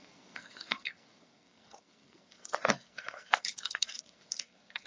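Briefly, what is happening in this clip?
Hands squeezing and crumbling crushed gym chalk, a series of short gritty crunches in bursts.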